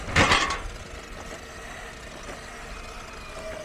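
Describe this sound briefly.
Electric mountainboard's steel helical gear drive (7:1 reduction) whining, its pitch rising and falling as the board speeds up and slows, over the low rumble of the wheels rolling on pavement.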